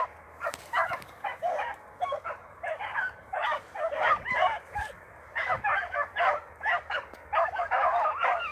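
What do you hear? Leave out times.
A dense, unbroken chorus of many overlapping animal calls, like a flock calling together.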